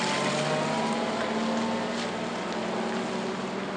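Nissan Patrol G60's engine running as the vehicle moves away, fading steadily with a slight drop in pitch in the first second.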